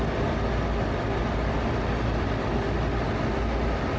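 Steady background hum and hiss, strongest at a low pitch, with no distinct events.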